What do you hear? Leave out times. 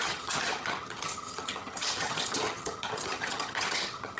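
A plastic tortilla chip bag crinkling as hands handle it and pull it open at the top seam.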